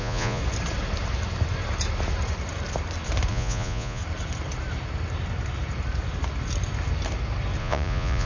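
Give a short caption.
Lovebirds cracking sunflower seeds and pecking at a metal feeding dish: irregular small sharp clicks and taps over a steady low rumble.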